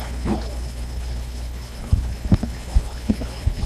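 A lull in the commentary: faint booth and ballpark ambience over a steady low electrical hum, with a faint distant voice about half a second in and several soft low thumps in the second half.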